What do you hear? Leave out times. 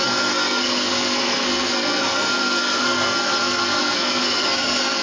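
Samsung WF8804RPA front-loading washing machine in its final spin, the drum speeding up with a motor whine that rises steadily in pitch and grows slightly louder.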